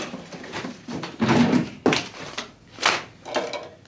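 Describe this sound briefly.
Several knocks and thuds of office furniture being handled: a desk chair pulled out and sat in and things on a wooden desk moved.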